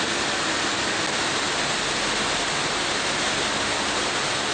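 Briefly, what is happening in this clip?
Steady, even hiss of room tone, with no voices.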